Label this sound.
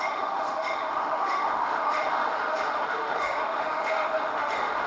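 locomotive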